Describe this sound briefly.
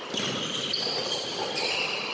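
Badminton play in a sports hall: court shoes squeaking in short, high squeals on the floor, and a few sharp shuttlecock hits and footfalls ringing in the hall's echo.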